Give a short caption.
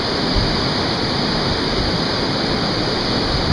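Whitewater river rapids: a steady rush of churning, fast-flowing water.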